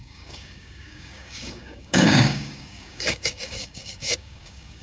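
Handling noise close to the microphone: a loud rub about two seconds in, then a quick run of light clicks and knocks.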